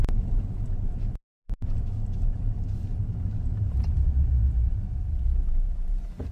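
Low, steady rumble of a car heard from inside its cabin, with the sound cutting out completely for a moment about a second in.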